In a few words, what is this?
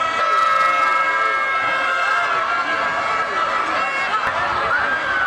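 horn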